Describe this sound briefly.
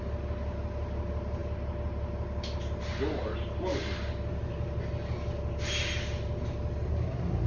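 Cummins L9 inline-six diesel of a New Flyer XD35 transit bus heard from inside the cabin.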